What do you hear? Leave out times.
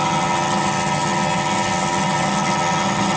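Yamaha RMAX unmanned helicopter hovering, its two-stroke twin-cylinder engine and rotors running at a steady, unchanging pitch.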